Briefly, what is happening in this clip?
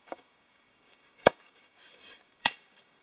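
Heavy chopping strokes of a blade on a board.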